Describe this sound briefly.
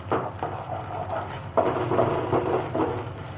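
Tomato sauce sizzling in a non-stick frying pan as a spatula stirs and scrapes it, with frequent clicks and taps of the spatula against the pan.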